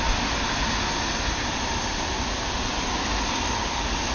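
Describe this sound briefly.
ICE high-speed electric train passing at speed.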